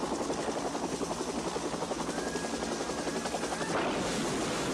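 Helicopter rotor blades chopping in a fast, steady beat close by. A rushing noise swells about three and a half seconds in.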